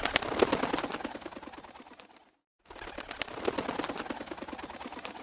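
Birds calling in a rough, crackly outdoor recording, which breaks off briefly about two and a half seconds in and then resumes.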